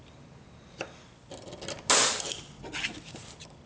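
Tools and small metal and wooden objects being handled on a workbench: a few light clicks and knocks, with a short, louder scraping rustle just past the middle.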